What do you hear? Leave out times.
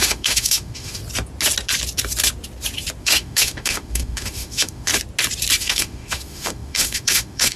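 Tarot cards being shuffled by hand: a continuous run of quick, irregular card flicks and slaps.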